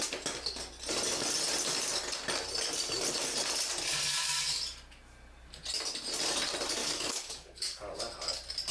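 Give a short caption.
Metal bottle caps clattering as they are dropped into a wooden shadow box and land on the pile of caps behind its glass. Scattered clinks alternate with two long runs of dense clatter.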